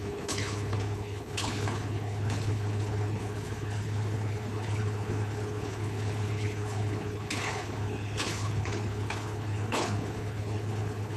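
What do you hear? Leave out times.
Steel ladle stirring and scraping dal in an iron kadai, with scattered clicks of metal on metal, over a steady low hum.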